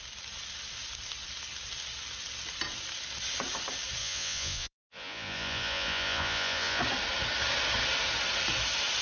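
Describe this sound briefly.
Tomato-chilli sauce with diced vegetables sizzling in a frying pan while a metal spoon stirs it, with a few light clicks of the spoon against the pan.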